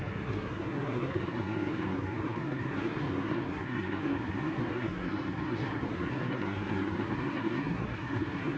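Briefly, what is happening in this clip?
A car driving at highway speed, heard from inside the cabin.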